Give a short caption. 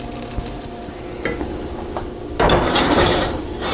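Sautéed mushrooms tipped from a stainless skillet into a glass bowl. A faint sizzle dies away and there are a few light taps.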